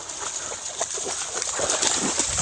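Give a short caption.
Dog splashing through shallow lake water as it wades ashore with a stick.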